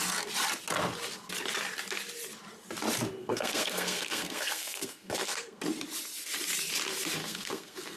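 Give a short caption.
Paper and cardboard rustling and crinkling as a shipping box is unpacked by hand.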